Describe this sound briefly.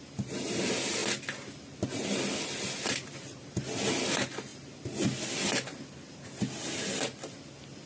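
Plastic knife slicing down through a block of kinetic sand, cut after cut.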